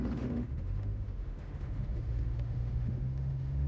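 Car engine and road noise heard from inside the cabin while driving, a steady low hum that comes up sharply at the start.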